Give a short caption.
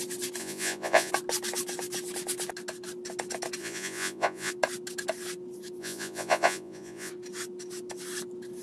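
A paintbrush worked over painted wood: repeated scratchy rubbing strokes of the bristles against the surface, with a faint steady hum behind.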